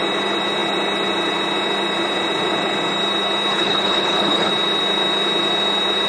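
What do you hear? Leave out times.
Steady hiss with an electrical hum and a high, thin steady whine. It carries on unchanged over the black frame, so it is the background noise of an old silent film transfer, not sound from the scene.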